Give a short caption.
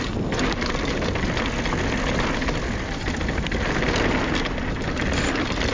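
Mountain bike rolling fast down a dirt trail: steady tyre noise over dirt and rocks with scattered clicks and rattles from the bike, and wind rumbling on the microphone.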